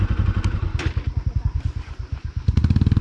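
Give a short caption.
Motorcycle engine running under way with a fast pulsing beat.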